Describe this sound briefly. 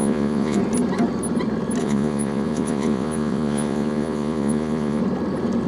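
Outboard motor running steadily at slow trolling speed, with scattered short clicks as a rod's reel is cranked in against a hooked fish.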